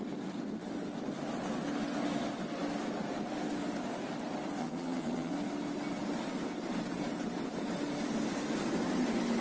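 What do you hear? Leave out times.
Electric Haybuster 1130 tub grinder grinding hay while a wheel loader's diesel engine runs nearby, together making a steady, loud mechanical din with a low hum that wavers slightly in pitch.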